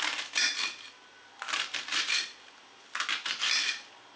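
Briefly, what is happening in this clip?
Kitchen knife slicing a vegetable on a china plate.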